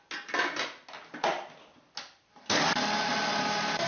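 A few clicks and knocks as the stand mixer is set up. Then, about two and a half seconds in, the Prosper 900 W stand mixer's motor starts suddenly and runs steadily and loudly, its whisk beating egg yolks and sugar.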